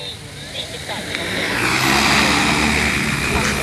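Large multirotor agricultural spraying drone's rotors spinning up for takeoff. The whirring grows louder from about a second in as the drone lifts off, then holds steady.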